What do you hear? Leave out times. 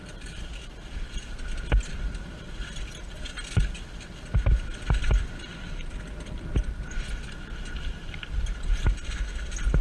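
Mountain bike riding fast along a leaf-covered dirt singletrack.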